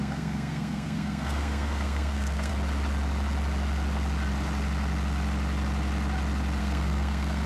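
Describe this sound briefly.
Komatsu D58E crawler dozer's diesel engine running steadily at a loud, constant level as the machine works dirt.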